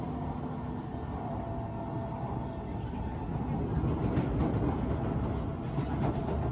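Singapore MRT C151 train running between stations, heard from inside the car by the door: a steady rumble of wheels on rails with traction motor noise. It grows louder around the middle, with a few sharp clacks from the track.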